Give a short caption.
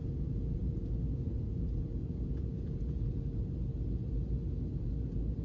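Airliner cabin noise from a Frontier Airbus A320-family jet on its descent: a loud, steady low rumble of engines and airflow with a constant hum tone running through it.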